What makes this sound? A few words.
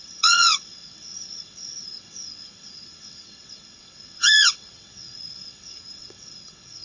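deer call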